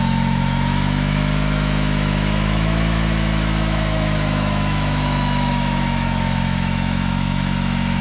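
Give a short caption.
Honda 3813 riding lawn mower's engine running steadily as the mower is driven.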